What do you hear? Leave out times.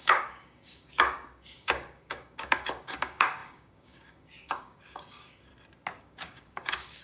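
Chef's knife chopping almonds on a wooden cutting board: a run of sharp, irregular knocks of the blade through the nuts onto the wood.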